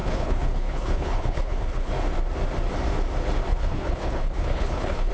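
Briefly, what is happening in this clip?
Pump-gas 496 cu in big-block Chevrolet V8 with a hydraulic roller cam and a 1000 CFM carburettor running on an engine dynamometer.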